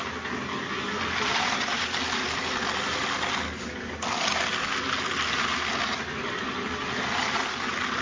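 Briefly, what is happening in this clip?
A hand float scraping across wet concrete in repeated back-and-forth strokes as the slab surface is smoothed, each stroke a short scratchy swish. A steady engine-like drone runs underneath.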